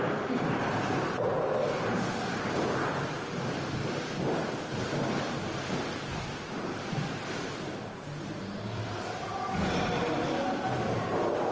Berlin, Urbanstr., Nachbarschaftshaus - stairway area
Nachbarschaftsshaus, entry hall, stairway, ambience